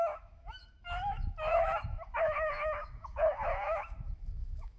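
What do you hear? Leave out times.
A pack of scent hounds giving tongue: about ten high, yelping cries in quick succession, some short and some drawn out, as the hounds work the scent trail of a rabbit.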